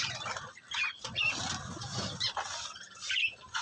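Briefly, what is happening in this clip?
A flock of budgerigars chirping in short, scattered calls.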